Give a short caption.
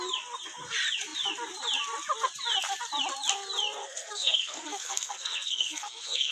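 A flock of free-range chickens, hens and roosters, clucking and calling together, with a constant stream of short, high, downward chirps and a steady high hiss behind them.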